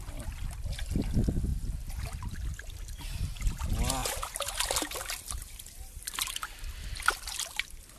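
Shallow water sloshing and splashing as a hooked catfish thrashes at the surface and is pulled up out of the water on the line, with a low rumble underneath and several sharp splashes.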